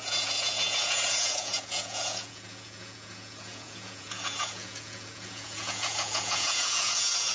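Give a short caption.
Bandsaw running with a steady motor hum while its blade cuts through the plastic frame of a car speaker. The cutting noise comes and goes in several passes as the frame is pushed into the blade and eased back.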